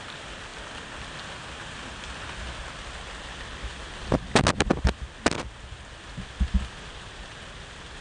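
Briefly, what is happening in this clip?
A cat chewing and tearing at a raw fish, with wet crackling over a steady hiss.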